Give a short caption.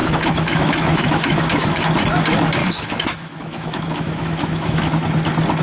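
Economy 4 HP hit-and-miss gas engine running, its valve gear and ignitor clattering in a fast, even rhythm, with a louder bang now and then.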